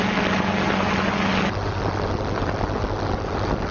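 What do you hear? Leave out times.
Quadcopter drone's propeller hum with wind rushing over its microphone, steady and loud.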